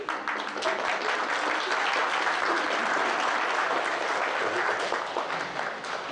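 Audience applauding, swelling quickly at the start and thinning out near the end.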